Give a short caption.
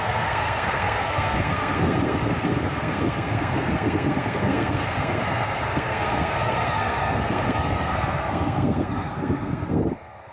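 TX Logistik class 193 Siemens Vectron electric locomotive passing close with an intermodal train of semi-trailer wagons. A whine drops in pitch as the locomotive goes by.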